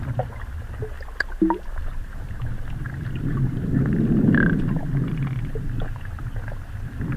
Ventspils, Latvia, hydrophone near promenade
Underwater listening in some kind of basin near promenade